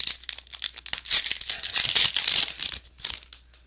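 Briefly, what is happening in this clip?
A trading-card pack wrapper being torn open and crinkled by hand.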